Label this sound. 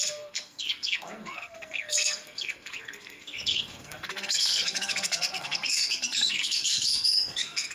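budgerigar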